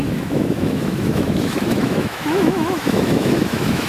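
Wind noise on the microphone over shallow surf washing in the water, with a brief hummed voice sound a little past halfway through.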